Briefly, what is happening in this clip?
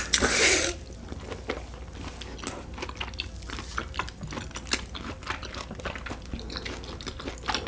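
Close-up eating sounds: wet chewing and lip smacks of smoked pork dipped in melted cheese sauce, a steady run of short sticky clicks with a few louder snaps.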